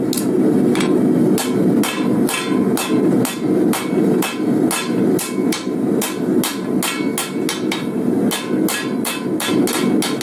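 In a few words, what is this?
hammer on anvil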